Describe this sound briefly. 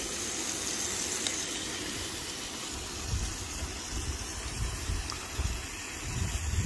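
Steady hiss of a gas canister camping stove burning under a steaming pot.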